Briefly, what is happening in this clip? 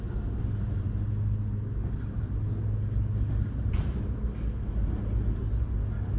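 CN freight train's empty flatcars rolling past on the rails, a steady low rumble and drone of wheels on track.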